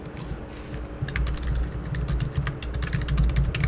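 Computer keyboard typing in quick runs of keystrokes, entering a username and password.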